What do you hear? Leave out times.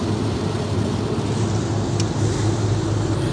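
Steady road and engine noise inside the cabin of a car cruising on a highway, a low hum under tyre and wind rush.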